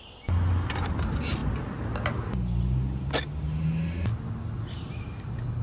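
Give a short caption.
Outdoor ambience with small birds chirping.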